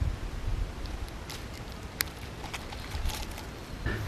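Wind rumbling on the microphone, with a few faint scattered clicks and taps.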